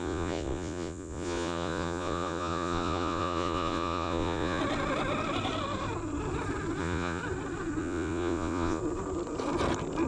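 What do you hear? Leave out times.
13-turn Holmes Hobbies Crawlmaster Sport brushed 540 motor and gear drivetrain of a 1/10 scale RC crawler whining as it creeps over a course, the pitch rising and falling with throttle.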